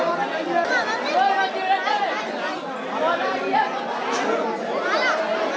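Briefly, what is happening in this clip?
Crowd chatter: many people talking at once, with no single voice standing out and no let-up.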